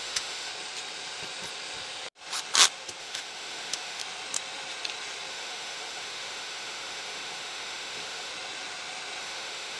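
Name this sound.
drill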